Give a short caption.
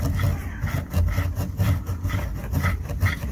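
Steel oil drain plug with a new copper washer being screwed back into the sump by a gloved hand: a run of small clicks and rubbing over a low rumble.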